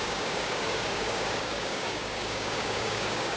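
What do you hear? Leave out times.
River rapids.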